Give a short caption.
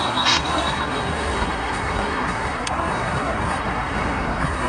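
Freight train boxcars rolling past, a steady rumble of steel wheels on rail.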